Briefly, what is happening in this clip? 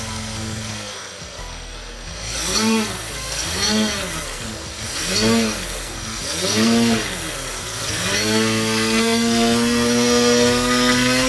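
Brushless outrunner motor spinning a two-blade propeller under radio throttle control. Its whine climbs slowly in pitch as the throttle is eased up.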